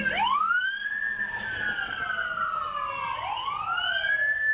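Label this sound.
police siren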